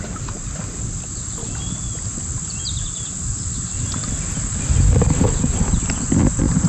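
Steady high-pitched buzz of insects in summer streamside vegetation, with a few short bird chirps. About four and a half seconds in, louder low rustling and bumps from handling on the microphone.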